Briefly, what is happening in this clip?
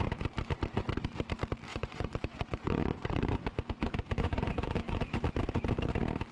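Fireworks tubes firing at close range: a rapid, nonstop barrage of launch bangs and pops that starts suddenly.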